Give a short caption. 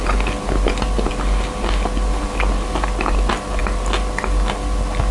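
A person chewing a mouthful of Olivier-salad roll: faint, irregular small clicks of chewing, over a steady low hum.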